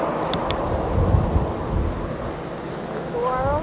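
Low rumble of wind on the microphone, with two faint ticks about half a second in and a short rising voice-like call near the end.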